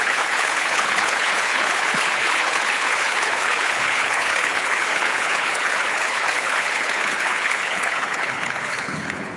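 A room full of people applauding steadily; the applause cuts off abruptly near the end.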